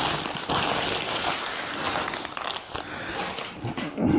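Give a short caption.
Brown paper takeaway bag and paper food wrapper crinkling and rustling as a pita gyro is pulled out and handled, with irregular sharp crackles.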